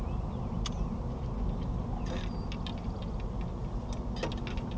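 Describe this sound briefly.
Boat outboard motor idling with a steady low rumble.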